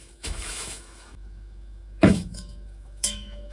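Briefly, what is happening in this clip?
Kitchen items knocking and clicking as they are set down.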